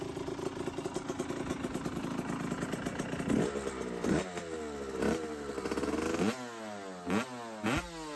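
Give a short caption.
1989 Suzuki RM125's two-stroke single-cylinder engine running steadily.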